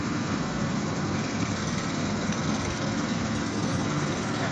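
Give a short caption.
A steady, faint hiss of background noise with no distinct events.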